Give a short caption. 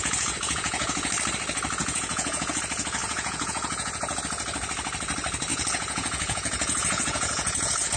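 Mini tractor's engine running steadily while pulling a plough through the soil.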